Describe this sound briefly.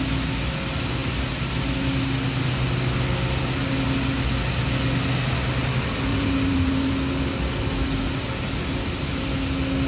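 Large hydraulic plastic injection molding machine running under power: a steady loud machine hum with a droning tone.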